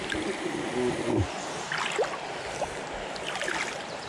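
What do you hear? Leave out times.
Shallow creek running steadily over stones.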